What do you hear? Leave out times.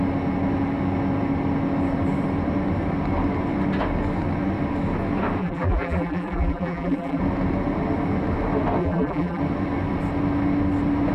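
Cat 349 excavator's diesel engine and hydraulics running steadily under digging load, heard from inside the operator's cab, with a steady hum.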